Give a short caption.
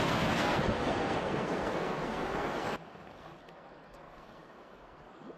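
Rushing river water in rapids with wind on the microphone, a steady hiss.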